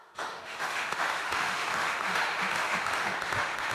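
Audience applauding: a dense patter of clapping hands that builds within the first half second and starts to thin near the end.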